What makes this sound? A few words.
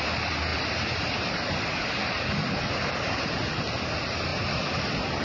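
floodwater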